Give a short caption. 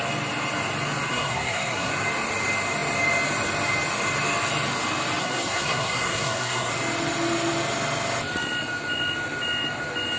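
Renfe Civia commuter electric train standing at the platform, its on-board equipment giving a steady hum with a faint whine.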